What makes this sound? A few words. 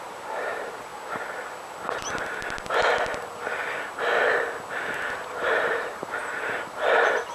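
breathing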